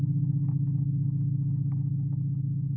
Curonian Spit, Lithuania, resonances in dunes
contact microphones on long paracord string. almost no wind in presence